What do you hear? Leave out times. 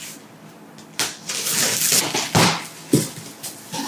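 Cardboard shipping boxes being opened: scissors cutting through packing tape and the cardboard flaps being pulled open and folded back, in irregular bursts of scraping and rustling with a few sharper knocks.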